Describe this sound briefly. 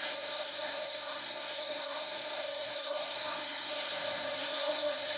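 CNC router spindle carving a wooden door panel: a steady whine over the hiss of the bit cutting wood.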